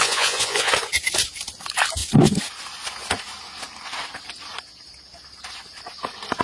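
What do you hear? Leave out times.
Scattered knocks and rustling.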